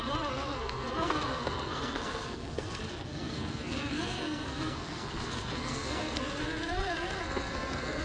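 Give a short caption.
Electric whine of the RC crawler's brushed 540 motor and geartrain, rising and falling in pitch with the throttle.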